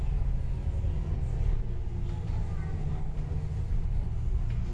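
Steady low rumble of a bus in motion, heard from inside the passenger cabin, with faint voices in the background.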